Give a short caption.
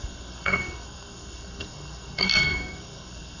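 Light metal knocks and clinks from a screwdriver tapping the metal seal seat of a mechanical seal out of a sliding-vane pump head.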